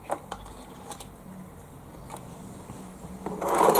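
Light clicks and taps of wires, plugs and small parts being handled on a workbench, then a louder rustling scrape near the end.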